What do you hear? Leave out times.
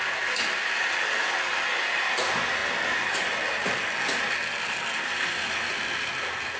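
Trix Express H0 model trains running: a steady whir of small electric motors and gears with a few sharp clicks of wheels over track joints and points.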